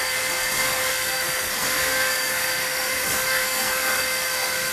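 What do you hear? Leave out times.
Plasma cutter cutting metal plate: a steady hiss of the arc and air with a constant high whine, running without a break.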